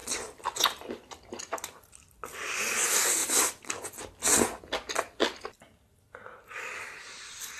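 Close-up eating sounds: biting and wet, crunchy chewing of food, in three stretches with short breaks between them.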